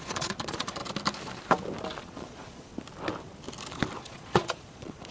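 Wood campfire crackling and popping in a metal fire grate, mixed with the scrape and knocks of a long dry tree branch being carried and set down on the dirt. A handful of louder single pops stand out among the dense crackle.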